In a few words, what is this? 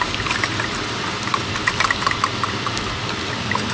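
chopstick stirring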